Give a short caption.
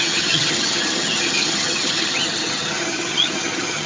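Hot air rework station blowing steadily to desoldering an 8-pin chip from a laptop motherboard.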